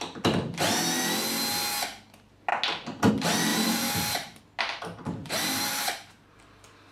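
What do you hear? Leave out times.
Milwaukee 12 V cordless drill/driver running in reverse, backing screws out of an oak block.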